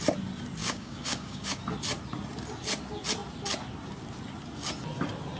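Cleaver chopping green onions on a wooden cutting board: about nine sharp knocks, two to three a second, stopping near the end.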